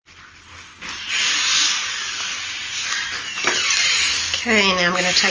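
Coloured pencil shading on paper: a steady scratchy hiss lasting a couple of seconds, then a sharp click near the end as the pencil is set down, followed by a woman's voice.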